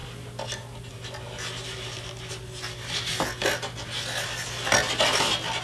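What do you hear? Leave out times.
Pink cardstock being folded and pressed by hand: paper rustling and scraping on a cutting mat, with a few sharp taps.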